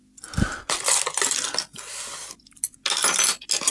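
Metal keys on a key ring clinking, with several short rattles and clicks and a spell of light rustling from items being handled in a small cardboard box.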